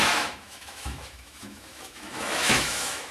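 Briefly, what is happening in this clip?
Cordless drill-driver driving screws into pine bracing.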